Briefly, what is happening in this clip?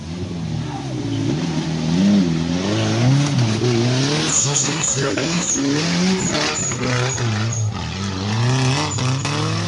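Off-road 4x4's engine revving hard up and down, over and over, as it claws up a muddy climb with its wheels spinning.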